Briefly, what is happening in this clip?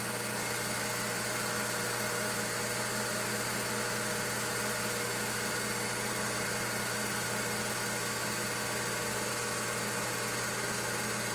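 Home-movie film projector running steadily: a constant mechanical whirr of motor and film transport, unchanging throughout.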